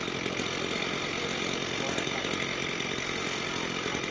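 A small motor running steadily, a constant mechanical drone.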